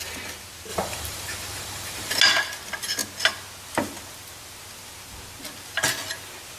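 A few scattered metallic clicks and knocks, the sharpest about two and a half seconds in, as the rigid hydraulic line on a backhoe's hydraulic cylinder is pried up and bent.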